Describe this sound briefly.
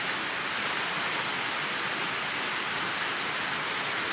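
Steady rushing of a waterfall spilling over stepped rock ledges into a river pool.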